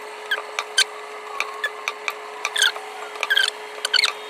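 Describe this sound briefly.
Kitchen knife slicing garlic cloves on a plastic cutting board: sharp, irregular clicks as the blade meets the board.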